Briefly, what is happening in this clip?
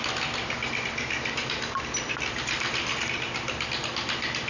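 Leather massage chair running, its motors and massage mechanism giving a steady hum with a pulsing mechanical whir.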